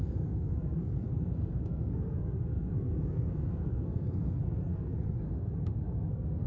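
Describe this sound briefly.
Steady low rumble of an airliner's engines and rushing air, heard from inside the cabin at a window seat over the wing during descent.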